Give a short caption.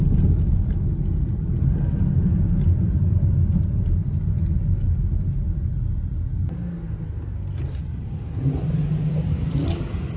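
Muffler-deleted exhaust of a 2014 Chevrolet Camaro's 3.6-litre V6, heard from inside the cabin. It drones steadily at cruising speed.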